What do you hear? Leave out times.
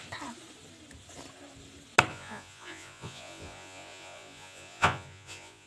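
A large broad-bladed knife chopping chicken on a round wooden chopping block.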